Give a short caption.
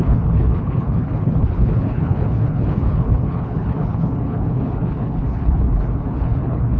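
Vehicle driving on the road: a steady low rumble of engine and tyre noise.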